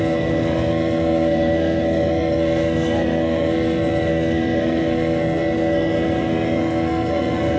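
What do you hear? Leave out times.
Boeing 737 jet engines at climb power, heard from inside the passenger cabin: a loud, steady drone of several held whining tones over a low rumble.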